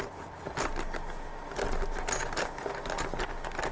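Hand rummaging through paper slips packed into a plastic cup, a scattered run of light rustles and clicks as a slip is drawn at random.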